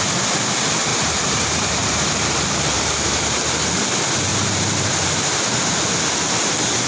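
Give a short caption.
River rapids: fast, muddy water rushing over and around boulders, a steady, unbroken rush of white water.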